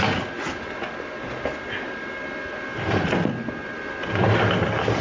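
Scattered clicks, knocks and rustles of welding gear being handled, with gloves and a welding helmet, under a faint steady high whine. The handling noise grows louder and busier near the end.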